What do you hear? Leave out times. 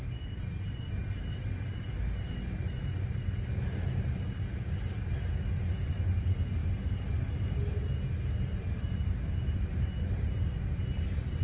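Container freight train rolling past: a steady low rumble from the wagons' wheels on the rails, with a few scattered clicks and knocks.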